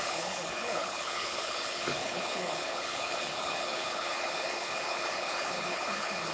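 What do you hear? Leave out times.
iTeraCare terahertz wand's built-in fan blowing steadily, a hair-dryer-like whirr with a steady hum.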